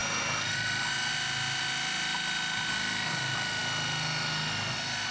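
KitchenAid food processor motor running steadily with a whine and a low hum, its shredding disc grating a yellow squash pushed down the feed tube.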